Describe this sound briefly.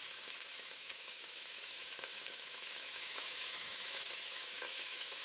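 Chunks of raw beef sizzling steadily in hot fat in a stainless steel pot as they are laid in by hand, searing for goulash. The sizzle starts as the first pieces go in, with a few faint taps along the way.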